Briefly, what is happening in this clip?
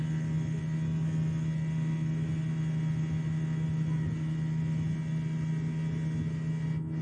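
Outboard motor running steadily at speed, pushing a small open boat: a loud, even engine drone.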